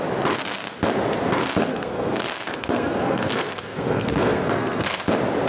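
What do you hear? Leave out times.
Fireworks going off without pause: dense, overlapping bangs and crackles.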